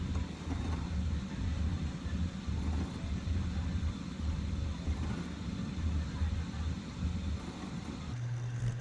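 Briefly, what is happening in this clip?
Drill press running with a bit drilling into a steel pin.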